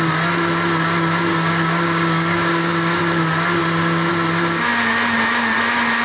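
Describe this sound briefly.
Espressions Multi Blender Square running its smoothie program, the motor and six-blade steel knife spinning steadily in the square glass jar of frozen berries and orange juice.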